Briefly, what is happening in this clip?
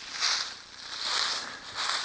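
A hiker's footsteps pushing through dry leaf litter and low brush.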